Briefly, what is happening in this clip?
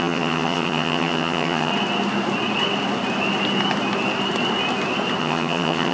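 Light rain falling steadily, with a few faint drop ticks, and a faint high-pitched trill repeating in short pulses underneath.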